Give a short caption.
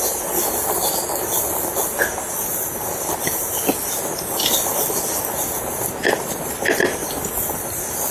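2018 RadRover fat-tyre e-bike rolling slowly over freshly mown grass: a steady noise of tyres and bike, with occasional sharp clicks and rattles.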